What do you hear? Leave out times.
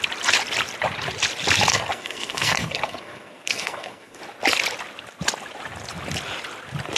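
Shallow woodland stream trickling with a steady faint wash of water.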